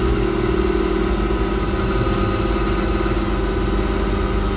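2 HP DC motor on a thyristor drive, coupled to a tacho-generator, running steadily near 1000 rpm with a hum of several steady tones while its speed is turned down to the 1000 rpm set point.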